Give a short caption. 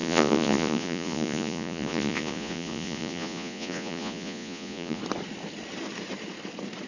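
Mountain bike rolling down a dirt trail: tyre noise over the ground with the bike rattling and clicking over bumps.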